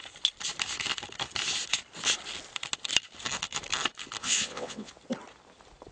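Rustling and crackling of footsteps pushing through long grass and brush, busy for about five seconds and then dying down.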